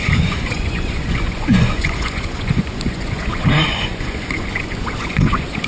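Pool water sloshing and lapping faintly against a GoPro held at the surface, heard muffled through its waterproof housing, with a handful of soft low thumps as the water knocks against the camera.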